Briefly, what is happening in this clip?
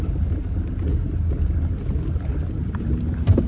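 Four-wheel-drive ute's engine running as it drives slowly across a wet paddock in the rain, heard from inside the cab.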